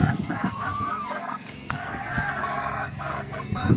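Domestic chickens clucking and a rooster crowing, with small birds chirping faintly higher up. Low thumps near the start and again near the end are the loudest moments.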